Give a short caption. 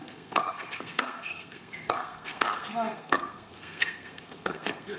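Pickleball paddles striking a plastic ball in a long rally of dinks.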